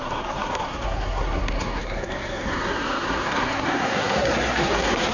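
Redcat Earthquake 8e RC car with a 1350kv brushless motor geared on a 30-tooth pinion, its motor whine and tyre hiss growing louder as it drives toward the camera. The whine falls in pitch over the middle seconds.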